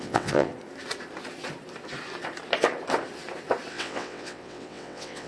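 M&M's candies clicking and rattling on a glass tabletop as they are poured out and spread by hand: scattered, irregular small ticks.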